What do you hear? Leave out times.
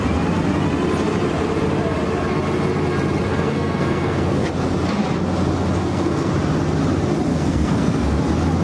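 Channy 930 combine harvester's engine running steadily at idle, a constant low drone.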